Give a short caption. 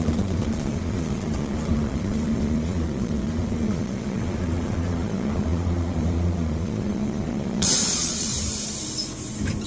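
MAZ 205 city bus running, heard from inside: a steady engine hum with a constant tone.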